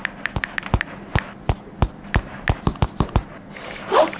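Stylus tip tapping on a drawing screen: a quick, irregular run of sharp little taps that stops about three and a half seconds in.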